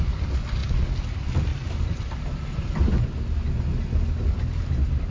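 Vehicle driving slowly over a rough dirt track: a steady low rumble with scattered knocks and rattles from the bumpy ride.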